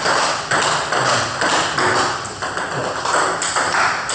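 Table tennis ball clicking back and forth off paddles and table in a rally, about two to three sharp hits a second, each with a short echo from the bare hall.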